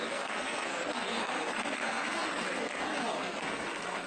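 Busy restaurant din: many voices chattering under a dense, steady patter of small clicks and clatter.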